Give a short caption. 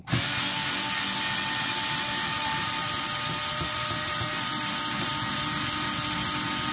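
Small clicks and taps of plastic and metal kit parts being handled.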